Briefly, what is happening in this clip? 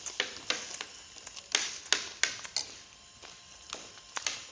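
Metal spoons and forks tapping and scraping on plates during a meal.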